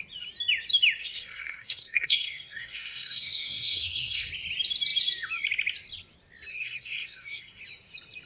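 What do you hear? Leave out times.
Many birds chirping and twittering at once: a dense, unbroken run of high, overlapping calls and quick trills.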